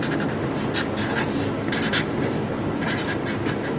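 Felt-tip marker writing on a white sheet: a run of faint, short scratching strokes as letters are written out.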